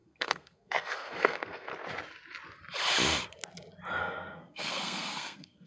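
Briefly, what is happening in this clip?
Mothballs crunching and crackling as fingers squeeze and rub them in a heap of crumbled mothball powder, with many small cracks.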